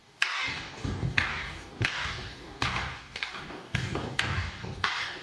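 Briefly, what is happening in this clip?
Wooden practice swords (bokken) clacking together and bare feet stamping on a wooden floor during a paired kata.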